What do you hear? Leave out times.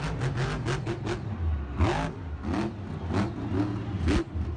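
Monster truck supercharged V8 engines revving hard, the pitch climbing and dropping over and over, with frequent sharp cracks and bangs throughout.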